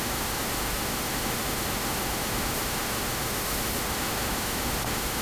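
Steady, loud hiss of background noise on the recording, with one faint click about five seconds in.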